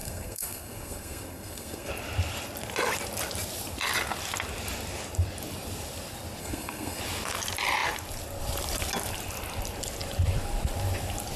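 Metal tongs and chopsticks serving sticky, sauce-coated jjajang noodles and rice cakes from a cauldron-lid pan: wet squishing with a few sharp clicks of metal on metal.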